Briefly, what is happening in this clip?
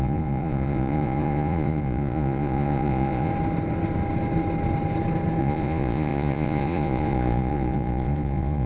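In-cabin sound of a Boeing 777-200LR on its takeoff roll: its GE90 engines at takeoff power with a steady whine over a deep rumble from the wheels on the runway.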